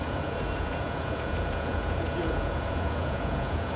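Steady low hum and murmur of a crowded red-carpet venue, with scattered faint clicks of press photographers' camera shutters.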